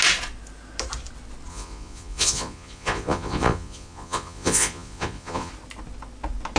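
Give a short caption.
Irregular clicks, taps and knocks of hands working a plastic stamp-positioning tool with magnets and a clear plate, as card stock is laid in and the plate is set down and lifted.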